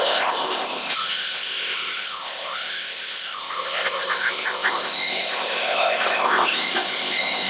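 A small high-speed power tool, drill-like, run in short bursts. Its whine rises, holds and drops twice in quick succession about a second in, and once more near the end, over a steady high hiss.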